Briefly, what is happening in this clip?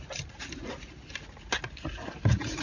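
Small plastic clicks and rattles of a car's outside-temperature display housing being handled, with metal alligator-clip test leads snapping onto its pins: scattered light ticks and a couple of soft thumps.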